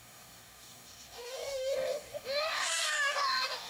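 A young child or baby fussing and crying faintly, a few whiny, wavering cries starting about a second in.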